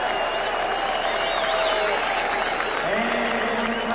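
Large arena crowd applauding and cheering steadily, with shrill whistles gliding through the noise.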